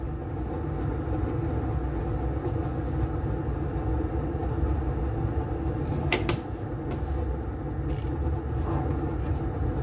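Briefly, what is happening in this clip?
Pot of peanut sauce simmering on an induction cooktop under a steady fan-like hum.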